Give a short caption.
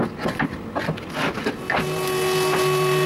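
A series of sharp wooden knocks and clatters as boards are handled on a workbench.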